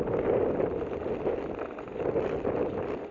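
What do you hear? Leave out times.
Riding noise from a camera mounted on a bicycle: a steady rush of tyres on the concrete road and moving air.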